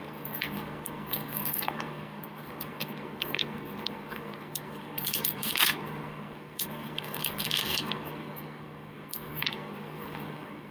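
Irregular soft clicks, taps and rustles from a man signing in sign language: his hands and sleeves brushing and striking, with lip smacks and breaths, over a low steady hum. There are louder rustling bursts about five and a half and seven and a half seconds in.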